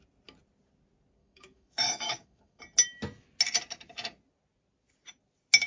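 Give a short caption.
Steel tools clinking and rattling against a clamp on a milling machine table: a spanner on the clamp nut and an engineer's square being set against model locomotive frames while they are adjusted for square. It comes in a handful of short bursts of clinks.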